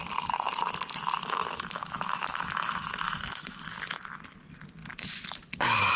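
Just-boiled water pouring from a camp pot into a mug, a steady splashing stream, while a wood campfire crackles with sharp pops. About five and a half seconds in, a louder rushing hiss takes over.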